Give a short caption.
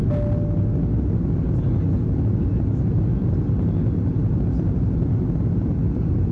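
Cabin noise aboard an Airbus A330-200: loud, steady low rumble of its Rolls-Royce Trent 700 engines and the airflow.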